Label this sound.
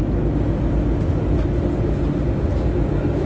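vehicle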